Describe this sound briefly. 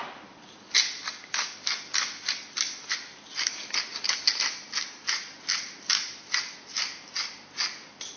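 Hand-twisted salt and pepper mills grinding seasoning over a glass bowl of chickpeas.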